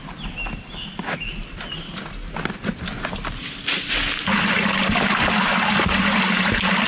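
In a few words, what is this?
stream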